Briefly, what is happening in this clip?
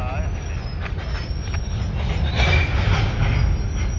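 Freight train of tank cars and covered hoppers rolling slowly past, with a steady low rumble of wheels on rail.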